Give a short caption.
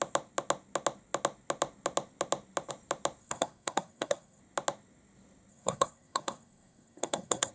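Plastic buttons of a handheld iCarsoft LR V1.0 diagnostic scan tool clicking under a fingertip. A few single presses come first.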